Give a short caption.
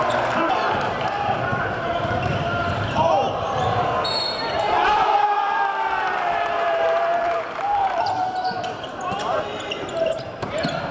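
Basketball game sound in a gymnasium: many indistinct voices shouting and calling from the crowd and players, with the ball bouncing on the hardwood court and short sharp clicks and squeaks of play.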